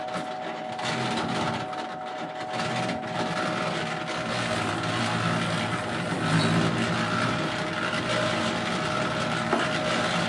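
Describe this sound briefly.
Harbor Freight 3.5 cubic foot electric cement mixer running, its drum turning and tumbling a batch of concrete made of water, crushed stone, sand and Portland cement, with a steady hum.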